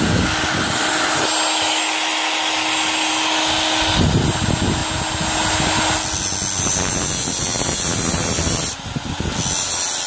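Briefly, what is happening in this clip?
Angle grinder with a cutting disc cutting through a TV board's thin metal I/O bracket. It starts suddenly with a steady motor hum.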